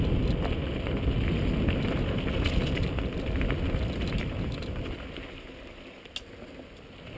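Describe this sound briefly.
Wind rushing over a helmet-mounted camera's microphone with the rattle and tyre noise of a mountain bike rolling over dirt and rock.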